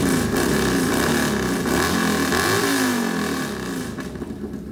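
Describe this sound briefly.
Yamaha Bolt's 942 cc air-cooled V-twin running loud through a ForceWinder full-system exhaust, revved by hand from idle several times in quick blips.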